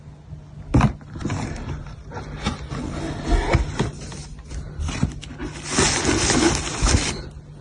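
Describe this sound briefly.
Tissue paper in a shoe box being handled and unfolded by hand.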